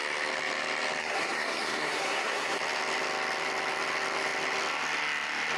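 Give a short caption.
Flex 24V brushless impact driver spinning up and hammering steadily as it drives a 4-inch lag screw into a wooden log.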